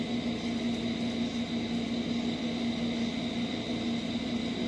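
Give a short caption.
A steady low hum with a faint even hiss, like a running fan or appliance in a small room.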